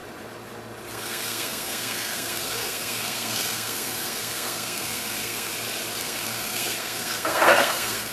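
A steady rushing hiss sets in about a second in and cuts off suddenly near the end, swelling louder briefly about seven and a half seconds in.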